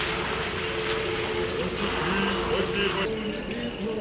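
Group of voices in an Orthodox procession singing a church hymn, holding long notes, heard from a distance under rough wind noise on the microphone that drops away suddenly near the end.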